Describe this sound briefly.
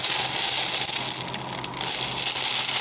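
Gloved hands mixing and squeezing a raw salmon burger mixture and shaping it into patties: the thin plastic glove crinkles and the mixture squishes, in irregular bursts.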